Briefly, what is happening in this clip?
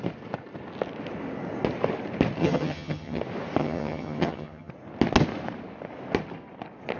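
Fireworks going off all around: a dense, irregular run of bangs and pops, some louder and some fainter.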